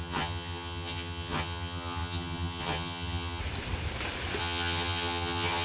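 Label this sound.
banana plant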